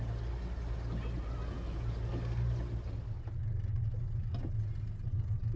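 Outboard motor running at low speed on a pontoon boat, a steady low hum, with a couple of short knocks about three and four seconds in.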